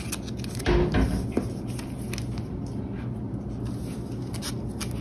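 Sleeved trading cards being handled and flipped through in the hands: faint clicks and rustles of the plastic sleeves, with one short louder knock about half a second in.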